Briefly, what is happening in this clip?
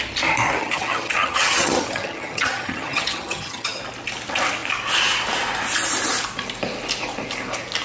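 Two people eating noisily: wet slurping and chewing of stewed pork belly and sauerkraut over rice, with many small clicks of chopsticks against porcelain bowls.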